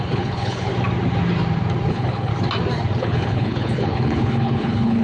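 Motorcycle engine running steadily while riding slowly along a street: a low hum with a faint steady tone above it, over road noise.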